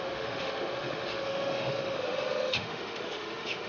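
Belt-driven paste mixer running, its electric motor and V-belt drive giving a steady mechanical hum with a thin whine. About two-thirds of the way through the whine stops with a single loud clunk as the heavy mixing head comes down onto the bucket.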